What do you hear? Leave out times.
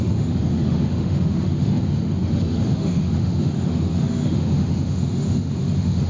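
Catamaran ferry's engines running with a steady low drone.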